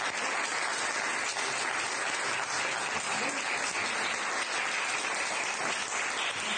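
Applause: a group of people clapping steadily and thickly, with no pause.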